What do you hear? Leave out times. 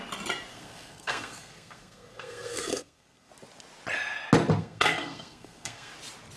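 Clinks of a white lidded tea mug and porcelain teacups being handled, and a person drinking tea from the mug.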